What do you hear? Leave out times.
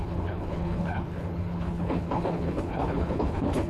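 Sotetsu 7000 series electric train, the Hitachi GTO-VVVF motor car, running along the line: steady motor and gear tones under continuous wheel-on-rail rumble.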